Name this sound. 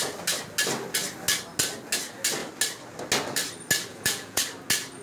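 wok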